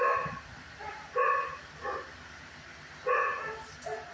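A dog barking repeatedly, about one bark a second, in a kennel with concrete floors and block walls.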